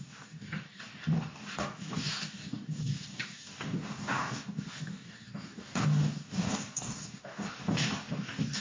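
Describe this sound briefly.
A class of students getting up from lecture-hall seats and moving to the front of the room: scattered knocks and clatter from seats and desks, shuffling footsteps and brief bits of low chatter.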